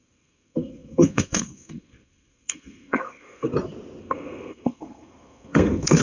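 A string of sharp clicks and knocks with some soft rustling, handling noise close to the microphone, in two louder clusters: about a second in and again near the end.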